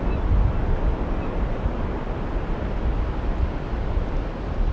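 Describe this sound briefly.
Sea surf washing onto a pebble beach, a steady rush of waves.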